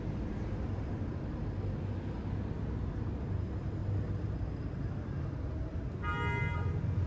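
Steady street traffic rumble, with one short vehicle horn honk about six seconds in.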